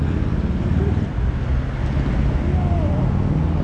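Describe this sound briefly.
Steady low rumble, with faint voices in the background.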